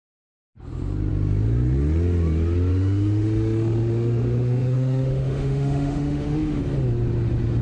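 Yamaha FZ1's inline-four motorcycle engine, heard from the rider's seat, cutting in about a second in and pulling up steadily in revs for about four seconds, then easing off near the end.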